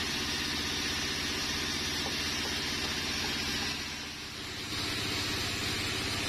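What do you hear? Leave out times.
Band sawmill running with a steady machine drone, its blade cutting lengthwise through a sengon log.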